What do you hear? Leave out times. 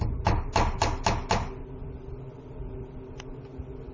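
Hammer nailing vinyl siding to a shed wall.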